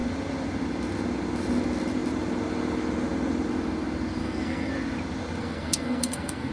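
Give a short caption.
Steady low drone of a car running.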